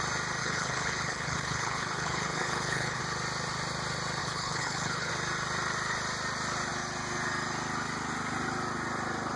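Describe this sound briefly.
Kohler Command 15 single-cylinder engine on a Ford New Holland LS35 lawn tractor running steadily, fed by a newly fitted Briggs & Stratton impulse fuel pump.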